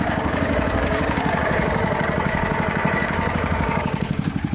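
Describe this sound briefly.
Small fishing boat's engine running with a steady rapid pulse.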